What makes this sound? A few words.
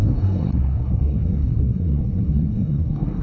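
car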